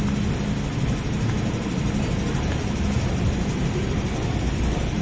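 MTR Tsuen Wan Line M-Train running along the platform behind the platform screen doors, a steady low rumble with a faint hum.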